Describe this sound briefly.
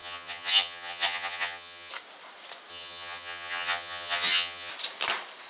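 Irregular sharp metallic clinks and clanks of tools and small metal parts being handled on a motorcycle rear wheel, sometimes single, sometimes in quick clusters.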